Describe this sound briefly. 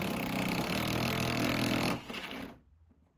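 DeWalt cordless impact driver with a socket hammering a half-inch lag screw into a deck ledger board in rapid blows.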